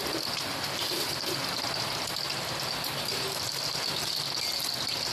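Egg frying in hot oil in a wok: a steady sizzle with scattered crackles and pops of spattering oil.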